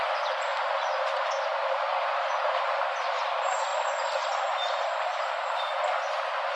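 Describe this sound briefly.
Steady outdoor background noise with many faint, short, high chirps of small birds scattered through it.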